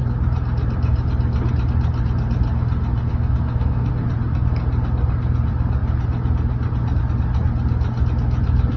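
Self-setting wall clock's movement stepping its hands forward fast, a rapid run of faint, even ticks. A steady low hum sits underneath and is louder than the ticking.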